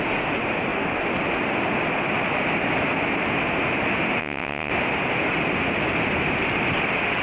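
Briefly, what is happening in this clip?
Steady rush of ocean surf breaking on the beach, with no seal calls.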